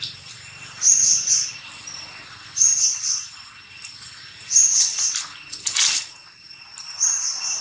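A bird repeating a short, high chirping phrase about every two seconds over a steady insect drone, with one sharp click about six seconds in.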